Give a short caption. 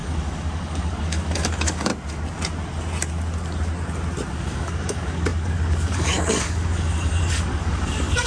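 Steady low rumble of street traffic.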